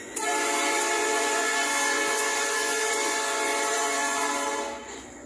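Air horn of the train's GE AC44i diesel-electric locomotives sounding one long blast, starting about half a second in and lasting about four and a half seconds, over the rumble of the passing wagons.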